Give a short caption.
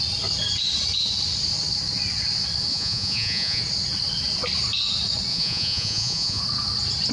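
Steady high-pitched insect drone, with short chirping calls scattered through it.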